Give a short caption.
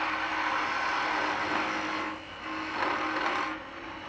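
A hand-held turning tool cutting a spinning maple spindle on a wood lathe, a rushing hiss of shavings.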